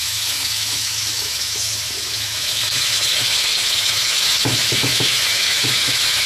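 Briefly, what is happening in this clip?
Food sizzling as it fries in a pan, while a wooden spatula stirs and scrapes against the pan with scattered light knocks.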